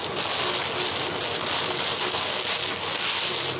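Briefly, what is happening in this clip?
Clear plastic garment packaging crinkling and rustling as it is handled and opened.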